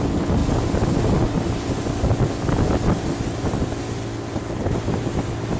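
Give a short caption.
Speedboat running at speed: a steady low engine hum under heavy wind buffeting on the microphone and rushing water.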